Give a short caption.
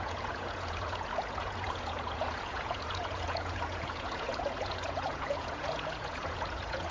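Shallow stream flowing steadily over a stony bed.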